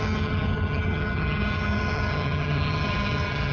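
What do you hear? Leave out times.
Municipal motor siren sounding the daily noon signal, holding a steady, drawn-out tone with many overtones.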